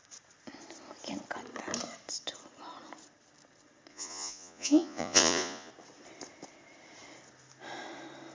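Hands rubbing and pressing athletic tape wrapped on a dog's ear, an irregular crackly rustling for a few seconds. About four and a half seconds in there is a short, louder rasping sound.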